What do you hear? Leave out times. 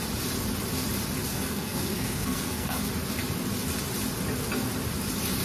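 Diced sausage sizzling in a hot frying pan as it is stirred with a spatula, with a few light scrapes of the spatula against the pan.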